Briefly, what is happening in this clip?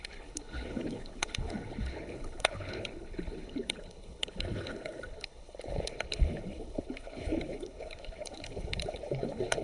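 Water sloshing and rushing, heard muffled from underwater, swelling and fading, with scattered faint clicks.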